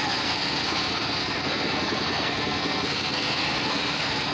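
Sawmill engine running steadily with a fast, even beat, driving a vertical band saw as a rain tree log is pushed through the blade.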